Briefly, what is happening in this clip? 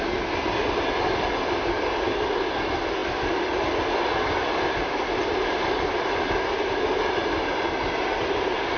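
Passenger train hauled by an EP1M electric locomotive rolling past at speed.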